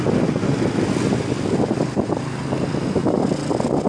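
Wind rushing over the microphone of a moving motorbike, mixed with the bike's running engine and road noise, steady throughout.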